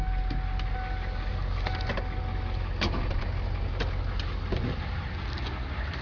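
Straight-piped 1993 Ford F-250's 7.3 IDI turbo diesel V8 running while driving, heard from inside the cab as a steady low rumble that the owner finds barely louder than with the factory muffler. A thin steady whine stops about two and a half seconds in, and a few light knocks come later.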